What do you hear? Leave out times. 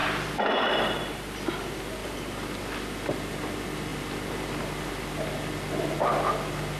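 Human voices shouting in a weightlifting hall.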